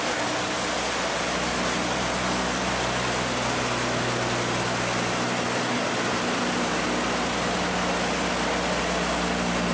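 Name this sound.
rushing water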